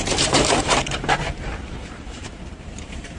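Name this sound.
dry leaves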